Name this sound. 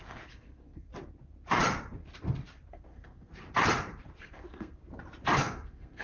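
chisel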